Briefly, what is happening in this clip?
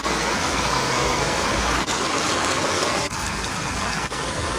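Heavy rain pouring down, a steady dense hiss, with a few brief breaks where short clips are joined.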